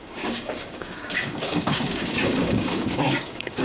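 Two Shiba Inus at rough play: dog vocalising mixed with irregular scuffling and scrabbling.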